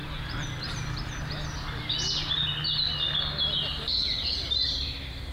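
Songbirds singing: a busy run of short chirps and whistles from several birds over a low, steady background rumble.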